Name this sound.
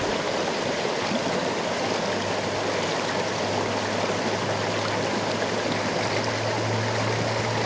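river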